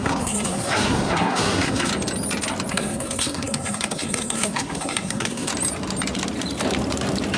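Twin-shaft shredder's rotating cutter blades gripping and breaking up a pink rack: rapid, irregular cracking and snapping over the steady hum of the machine.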